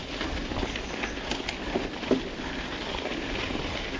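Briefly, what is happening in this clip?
Mountain bike riding over a rough trail: continuous tyre noise and the bike rattling.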